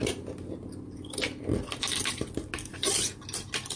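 Fine weaving wire being wound by hand around a thicker wire frame: scattered small clicks and scratchy rustles of the wire, with more of them close together in the second half.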